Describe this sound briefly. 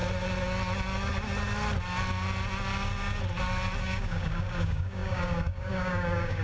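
Racing kart's Gilera engine heard on board at full race pace, its pitch repeatedly climbing on the straights and dropping sharply as the driver lifts for corners.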